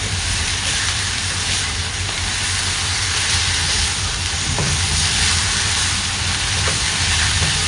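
Grated apple sizzling in ghee in a nonstick kadai while a silicone spatula stirs and scrapes it: a steady frying hiss with a low hum underneath. The apple is being sautéed on a high flame to cook off its water.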